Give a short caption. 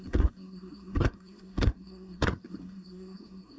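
Carving gouge knocking into a cherry spoon blank to clear wood from the bowl.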